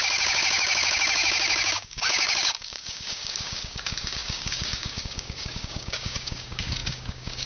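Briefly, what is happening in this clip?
Airsoft rifle firing full-auto bursts.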